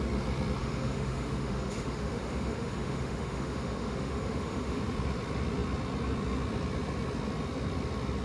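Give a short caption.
GE PTAC (packaged terminal air conditioner) running, heard at its outdoor grille: a steady mechanical whir with a low hum.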